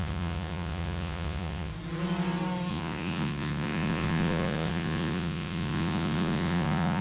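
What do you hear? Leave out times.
Small mini dirt bike engines buzzing and revving.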